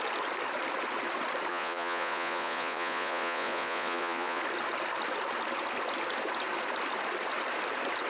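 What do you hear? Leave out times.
Small forest stream running over rocks in a little cascade.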